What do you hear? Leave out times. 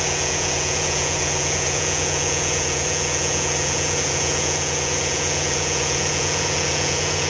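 Hawker Sea Fury T20's Bristol Centaurus 18-cylinder sleeve-valve radial engine running steadily under power in flight, heard from inside the cockpit.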